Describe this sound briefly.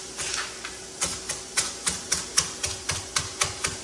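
Chef's knife chopping scallions on a plastic cutting board.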